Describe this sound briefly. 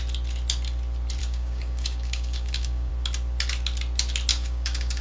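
Typing on a computer keyboard.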